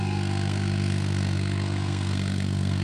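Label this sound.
tractor engine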